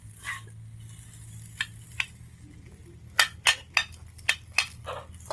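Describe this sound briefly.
Spatula scooping fried rice from a wok onto a ceramic plate.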